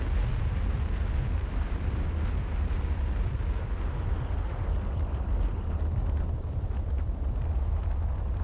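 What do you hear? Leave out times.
Wind buffeting the microphone of a camera mounted on the roof of a moving car at highway speed: a loud, steady, deep rumble.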